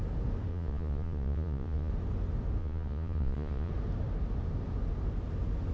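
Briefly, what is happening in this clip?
Steady low rumble with wind buffeting the microphone, heard from a boat moving on the water.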